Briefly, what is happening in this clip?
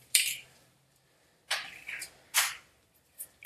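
Plastic Death Trooper coin bank being shaken, with a loose piece inside rattling against the hollow shell in several short, irregular clatters.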